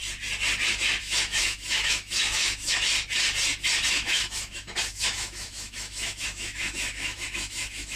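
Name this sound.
drawing on paper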